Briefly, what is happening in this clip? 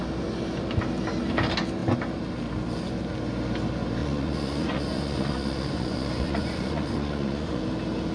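JCB backhoe loader's diesel engine running steadily as the backhoe digs soil from a drain trench.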